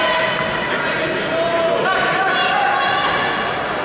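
Voices in a sports hall calling out in long, high-pitched shouts over a steady hall murmur. One call comes near the start, and a higher one rises and holds from about two seconds in.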